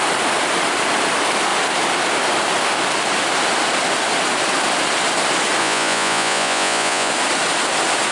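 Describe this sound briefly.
A flood-swollen river pouring over a low weir, a loud, steady rush of churning water with no let-up.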